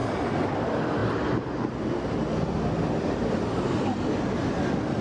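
Steady city street traffic noise as double-decker buses, cars and a van drive past.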